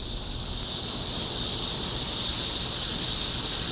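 Steady, high-pitched chorus of evening insects, a continuous chirring that does not let up.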